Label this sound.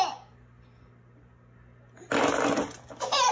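baby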